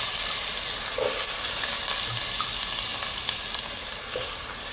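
Chopped onions sizzling in hot oil in a pot, the sizzle slowly fading, with a few small crackles.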